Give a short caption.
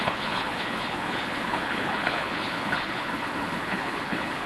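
Freight cars of a gravel train rolling past on the track, their wheels clacking irregularly over the rail joints.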